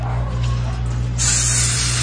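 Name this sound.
hiss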